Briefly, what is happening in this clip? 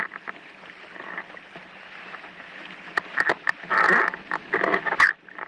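Water rushing and splashing against a windsurf board sailing through light chop, swelling in uneven surges, with frequent sharp knocks and rattles from the board and rig.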